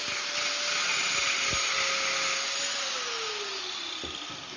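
Angle grinder with a cutting disc running at speed, the disc held against a cast aluminum vacuum handle frame: a steady high whine with hiss. About three seconds in it is switched off, and the whine falls in pitch and fades as the disc spins down.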